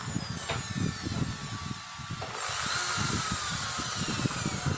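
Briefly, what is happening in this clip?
Hand-held corded electric drill boring into a hollow aluminium frame profile, running almost without a break, with whining tones that slide down in pitch again and again.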